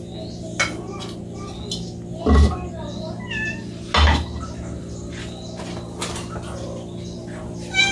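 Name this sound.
dishes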